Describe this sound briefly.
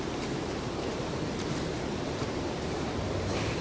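Steady rushing noise of a river in flood, with wind on the microphone.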